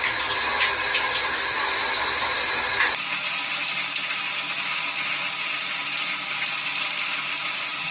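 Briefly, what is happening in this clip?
Bathroom sink tap running faintly into the basin, with occasional splashes as hands scoop water onto a face.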